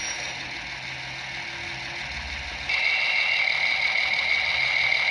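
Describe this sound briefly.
HO-scale model of a Fiat ALn 556 diesel railcar with a DCC sound decoder running on the layout track, giving a steady mechanical rattle.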